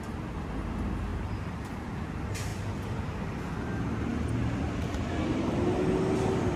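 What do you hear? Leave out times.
Vehicle running: a steady low rumble of engine and road noise.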